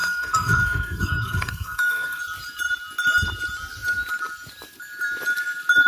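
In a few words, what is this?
sheep bells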